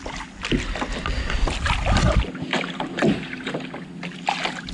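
Small skiff sitting on calm water, with water lapping at the hull and scattered light knocks and clicks against the boat. One sharp knock comes about three seconds in.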